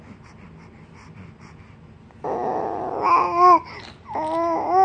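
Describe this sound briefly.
Three-month-old baby cooing and babbling.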